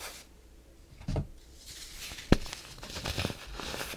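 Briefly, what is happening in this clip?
Cups of pressed baking soda crushed and crumbled between the fingers: dense crunching and crackling with sharp snaps, broken by a few short pauses.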